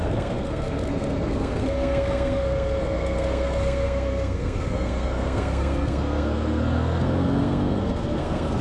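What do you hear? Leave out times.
Suzuki V-Strom 650's V-twin engine running steadily under way.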